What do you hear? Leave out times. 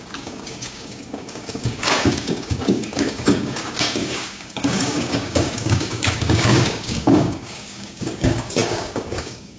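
A large cardboard shipping box being opened and its contents handled.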